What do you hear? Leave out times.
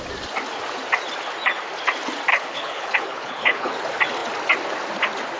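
Great crested grebes calling in courtship display.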